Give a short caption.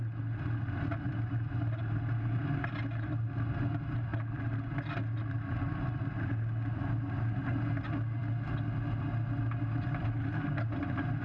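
Solid-axle Toyota 4Runner driving fast down a gravel road in four-wheel drive, heard from under the chassis: a steady low drone of tyres, drivetrain and wind, with a few faint ticks.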